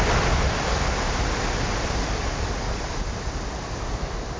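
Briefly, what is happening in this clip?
Ocean surf: a steady wash of breaking waves with a low rumble of wind.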